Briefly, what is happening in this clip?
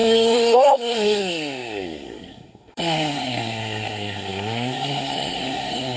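Husqvarna 365 SE 65 cc two-stroke chainsaw engine driving a Lewis chainsaw winch. It runs at high revs, drops to a low speed.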